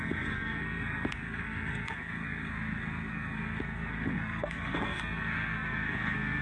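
Ride-on mower's engine running steadily as it cuts long grass, with a few short sharp clicks and knocks over it.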